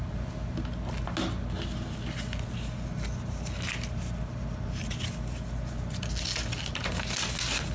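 Paper handling: two isolated sharp clicks, then a run of crisp rustles and clicks in the second half as a paper instruction pamphlet is picked up and leafed through, over a steady low hum.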